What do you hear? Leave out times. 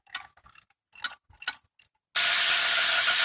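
Hand socket ratchet clicking on bolts, with clinks of tools on metal.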